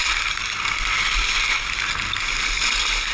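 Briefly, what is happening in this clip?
Skis sliding and turning on snow, heard from a camera on the skier.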